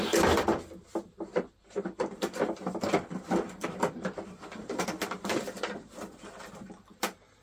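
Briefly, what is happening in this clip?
Hands handling parts and wiring inside an old radio-controlled model boat.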